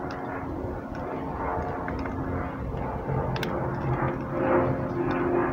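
Light, irregular metallic clicks of a 19 mm wrench working on a car's coolant temperature sensor, with hands rustling and scraping among the engine-bay parts, loudest about four and a half seconds in, over a faint steady hum.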